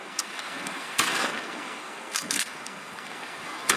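Small waves lapping against an icy lakeshore, a steady wash with louder splashes every second or so.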